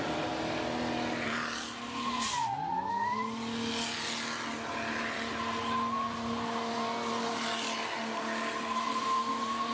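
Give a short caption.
Turbocharged Ford crossflow inline-six in a T-bucket hot rod, held at high revs through a burnout with the rear tyres spinning and screeching. The revs sag briefly several times and climb back each time.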